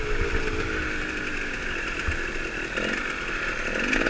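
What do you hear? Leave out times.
Dirt bike engine heard from on board while riding, its pitch rising and falling again and again with the throttle and gear changes.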